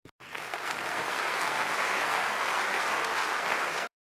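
Conference hall audience applauding, building up over the first second and then steady; it cuts off suddenly at the end.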